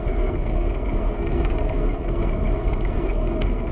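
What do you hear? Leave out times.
Steady wind noise buffeting a bike-mounted camera's microphone, over the rumble of bicycle tyres rolling on a tarmac road while riding at speed.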